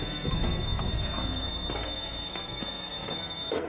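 Patient monitor sounding a steady high alarm tone that cuts off just before the end, over a low rumble and a few sharp clicks: the alarm for the patient's atrial fibrillation.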